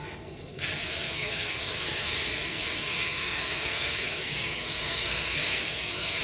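Aerosol cooking-oil spray hissing steadily onto a skillet for about six seconds, starting about half a second in. A brief knock comes just before it.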